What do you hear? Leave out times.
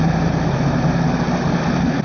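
A boat's engine running steadily, a low even hum under a hiss of wind and water.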